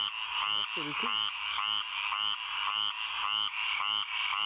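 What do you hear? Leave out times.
Male frog's mating call from a puddle, its throat sac swelling with each call.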